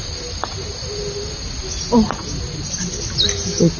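A putter strikes a golf ball with a single sharp click about two seconds in, preceded by a fainter tick. Under it runs a steady high insect drone with a few short bird chirps.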